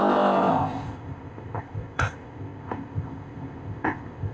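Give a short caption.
A metal spoon clinks against a plate a few times while food is stirred and scooped.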